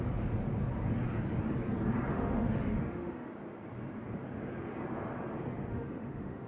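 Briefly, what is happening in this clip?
Jet engines of a Ryanair Boeing 737 climbing away after takeoff: a steady jet noise that slowly fades and grows duller as the aircraft recedes.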